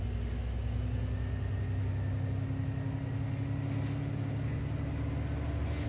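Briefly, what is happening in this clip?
ADL Enviro400 MMC double-decker bus under way, heard from inside the lower deck: engine and drivetrain running with steady road and tyre rumble.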